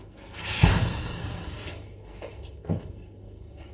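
Wooden crate being shifted over a wooden floor and set down with a heavy thump about a second in, followed by a lighter knock near three seconds.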